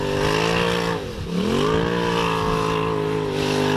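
Turbocharged Polaris RZR side-by-side's engine running hard at high revs. The revs dip sharply about one and a half seconds in as the throttle comes off, climb straight back and hold steady, then start to fall near the end.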